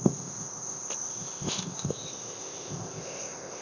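A steady high-pitched whine hums in the background, with a few faint clicks and soft knocks, the loudest about a quarter of a second in.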